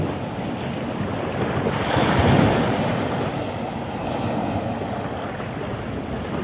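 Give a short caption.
Ocean surf breaking and washing ashore.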